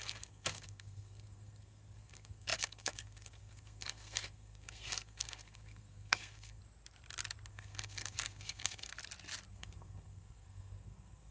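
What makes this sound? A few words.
paper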